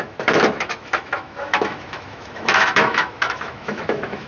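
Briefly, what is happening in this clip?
Metal-cutting shears cutting a thin aluminium sheet: a run of short crunching snips.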